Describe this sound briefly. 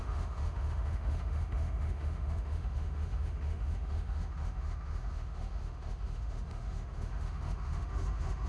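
Dodge Ram 3500 pickup's engine idling steadily with an even, rapid ticking.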